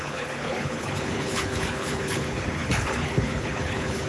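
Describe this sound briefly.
Steady mechanical hum and low rumble of restaurant kitchen equipment.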